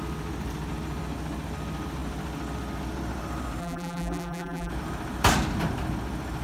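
American LaFrance front-loader garbage truck's diesel engine idling steadily, with one sudden sharp burst of noise about three-quarters of the way through.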